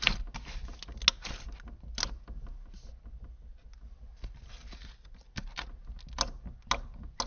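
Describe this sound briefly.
Thick, glossy slime being poked and squished by hand, giving scattered sharp wet clicks and pops.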